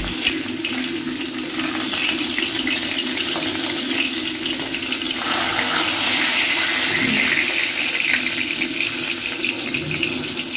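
Hilsa fish tails sizzling steadily in hot mustard oil in a wok, a continuous hiss with small crackles and pops of spitting oil.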